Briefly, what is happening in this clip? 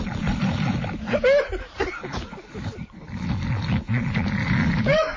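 A group of people laughing, with indistinct talk mixed in.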